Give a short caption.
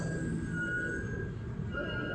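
LHB passenger coaches rolling slowly past along the platform: a steady rumble of wheels on the rails, with a few brief high-pitched squeals over it.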